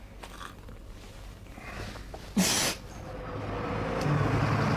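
One short, sharp burst of breath, a huff blown out through the lips, about two and a half seconds into a quiet stretch. A soft hiss swells after it toward the end.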